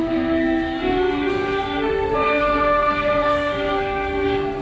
berlin: u-bahnhof schönleinstraße - Kinder Combo U-8